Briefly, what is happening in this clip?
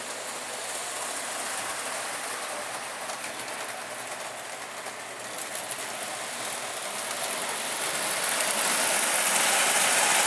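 Three-rail O-gauge model train running on metal track, its motor and gears whirring and its wheels rattling on the rails.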